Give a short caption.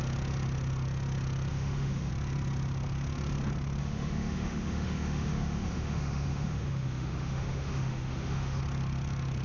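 Yamaha Grizzly 700 ATV's single-cylinder four-stroke engine running steadily while riding a dirt trail, its note shifting up and down a little with the throttle.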